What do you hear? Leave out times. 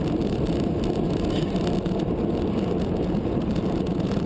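Steady wind rush and road rumble picked up by a camera mounted on the handlebars of a road bike ridden at race speed, with two brief knocks.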